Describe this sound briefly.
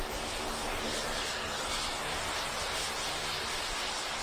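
Fairchild SA-227AT Expediter's twin Garrett TPE331 turboprops running at taxi power: a steady drone with propeller whine.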